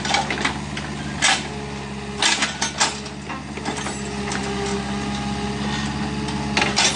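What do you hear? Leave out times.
Kubota mini excavator's diesel engine running steadily, with frequent sharp cracks and knocks throughout.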